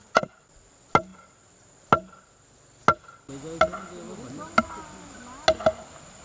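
Food being chopped with a heavy knife: single sharp strokes roughly once a second, about ten in all.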